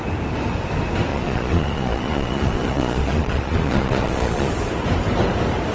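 Interior of an R142 subway car running between stations: a steady rumble of wheels on track with occasional clicks and a faint steady whine. Brief high hisses come in the second half.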